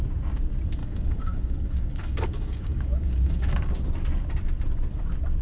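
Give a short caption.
Roadtrek Zion camper van driving slowly, a steady low engine and road rumble, with light rattling clicks now and then.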